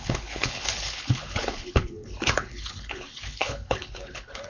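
Foil-wrapped Donruss Optic card packs and their cardboard box being handled: steady rustling with a few sharp taps and clicks.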